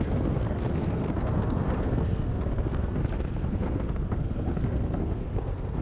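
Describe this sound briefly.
Wind rushing over the microphone of a camera on a moving motorcycle, with the motorcycle's engine and road noise running steadily underneath.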